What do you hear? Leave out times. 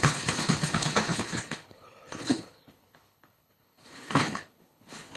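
Small blade slitting the packing tape on a cardboard box.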